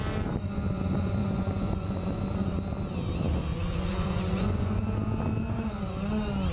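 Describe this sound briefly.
DJI Phantom quadcopter's electric motors and propellers whining, heard close-up from its onboard GoPro Hero 3 Black.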